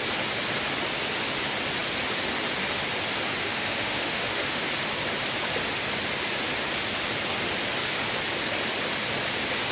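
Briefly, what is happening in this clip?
Rushing water from a forest waterfall and stream: a steady, loud wash of noise.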